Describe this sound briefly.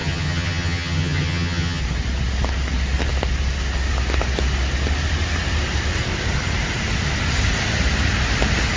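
Steady road traffic on a rain-wet street: the tyre noise of passing cars.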